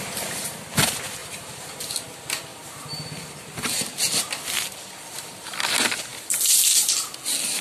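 Cloth rustling as a striped garment is handled and folded by hand, with two sharp knocks, about a second in and about six seconds in, and a brief burst of rustling just after the second knock.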